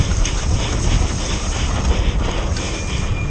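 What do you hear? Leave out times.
Mountain bike descending a muddy trail at speed: wind rushing over the camera microphone, with the rattle and clatter of the chain and frame over the bumps.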